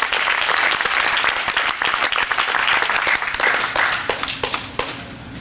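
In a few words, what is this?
applause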